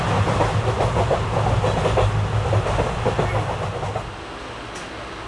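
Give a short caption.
Passenger train running at speed, heard through an open window: a loud rumble with steady clickety-clack of the wheels over the rails.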